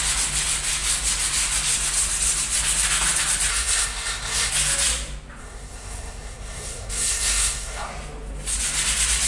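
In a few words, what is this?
sandpaper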